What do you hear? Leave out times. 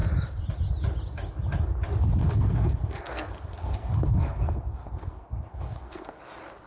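A German Shepherd dog panting.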